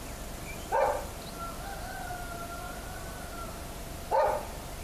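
Animal calls in the distance: two short calls about three and a half seconds apart, with a long, steady, level tone held between them. Faint scattered chirps and a constant background hiss run underneath.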